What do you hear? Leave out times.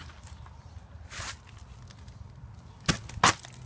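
Footsteps scuffing and crunching over dry leaves and dirt.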